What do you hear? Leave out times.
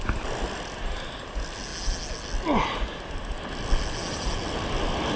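Spinning reel working under load from a big running fish, its mechanism giving a fast ratcheting whir over a steady wash of noise.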